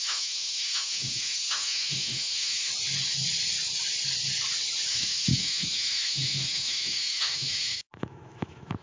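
Gravity-feed compressed-air spray gun spraying paint onto a car door: a loud, steady hiss of air and atomised paint that breaks off suddenly about seven and a half seconds in.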